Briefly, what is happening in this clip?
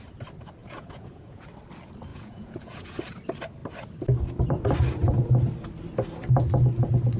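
Brush and scraper strokes scraping and rubbing on a plywood speaker box as a black coating is spread, in irregular strokes.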